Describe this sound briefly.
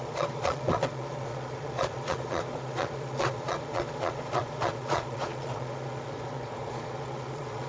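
Knife chopping onion and cilantro on a cutting board.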